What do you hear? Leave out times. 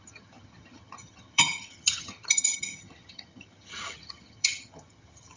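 Metal fork and knife clinking and scraping on a plate.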